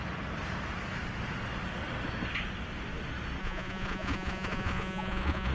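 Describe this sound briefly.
Boeing 767-300ER's twin turbofan engines running at low taxi thrust as the airliner turns on the runway.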